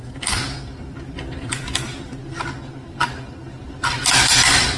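Cutlery clicking against a plate of food during eating: a few separate light taps, then a short, louder clatter of several clicks near the end.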